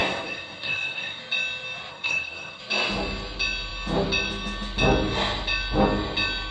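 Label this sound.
model train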